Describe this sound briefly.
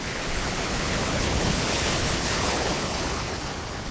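Sea surf: a loud, continuous rush of waves that swells and ebbs a few times.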